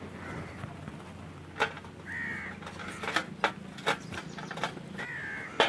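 A bird calls three times, spaced a couple of seconds apart. Several sharp metallic clinks come from steel utensils and a murukku press being handled, the loudest about one and a half seconds in and near the end.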